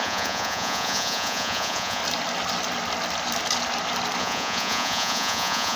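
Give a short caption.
Tomato and mushroom sauce sizzling and bubbling steadily in a frying pan.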